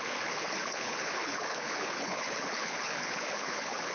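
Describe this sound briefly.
Shallow stream running and rippling over a bed of pebbles and stones: a steady, even rush of water.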